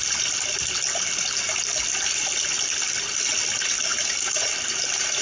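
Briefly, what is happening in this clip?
Steady rush of water from a waterfall and stream, a bright hiss with little bass.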